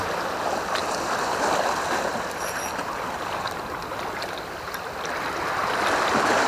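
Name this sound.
ocean waves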